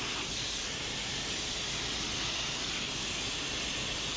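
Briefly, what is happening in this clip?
Firefighting hose nozzle spraying a jet of water onto a burnt-out truck cab.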